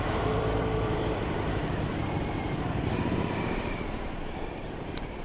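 Motorcycle engine running at low speed close by, over the steady rumble of surrounding scooters and cars in slow, congested city traffic.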